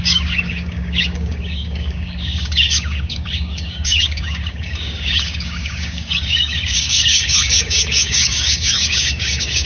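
A flock of budgerigars chattering and chirping, many calls overlapping, getting busier and louder about six and a half seconds in. A steady low hum runs underneath.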